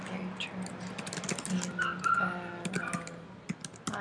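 Computer keyboard typing: a run of quick, irregular keystrokes as a line of text is typed.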